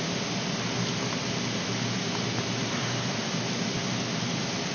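Steady, even background hiss with no distinct sounds: room tone or recording noise.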